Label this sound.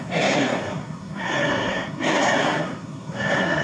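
breathing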